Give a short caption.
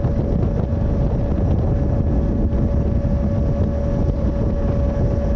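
Freight train running steadily, heard from a camera mounted on the train: an even low rumble with a constant steady whine over it, and wind buffeting the microphone.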